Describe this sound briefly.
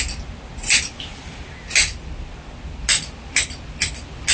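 About a dozen sharp snips from a grooming cutting tool working at a Yorkshire terrier's feet, spaced irregularly, some in quick pairs.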